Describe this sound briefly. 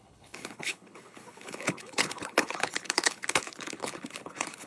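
A knife sawing and slicing through a cardboard shipping box and its tape, with crinkling and tearing of the cardboard as the box is opened. A few light knocks first.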